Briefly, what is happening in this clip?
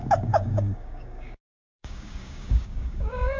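Domestic cat calling: a short falling meow.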